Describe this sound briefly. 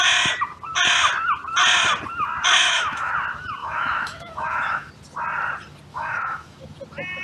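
Carrion crows cawing.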